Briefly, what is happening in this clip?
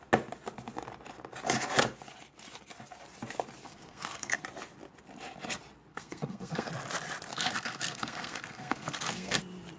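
Foil trading card pack wrappers crinkling and rustling in the hands in irregular bursts, with a pack being torn open.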